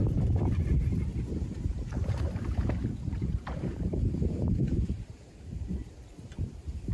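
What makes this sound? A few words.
boat hull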